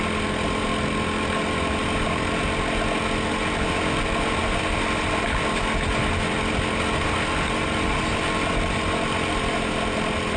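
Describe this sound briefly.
Racing kart engine running hard and steady, heard on board, its pitch rising and falling only slightly, with a haze of wind and track noise over it.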